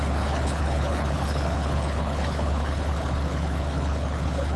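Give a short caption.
Diesel engines of Shantui crawler bulldozers working under load.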